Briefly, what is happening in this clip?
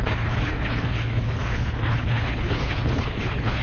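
Scooter riding at a steady cruising speed: wind rushing over the handlebar-mounted camera over a steady low engine drone, loud and unbroken throughout.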